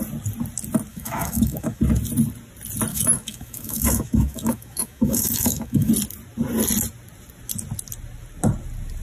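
Hands handling costume jewelry on a cloth-covered table: metal chains and beads clinking and rustling irregularly, with a couple of sharper clicks near the end.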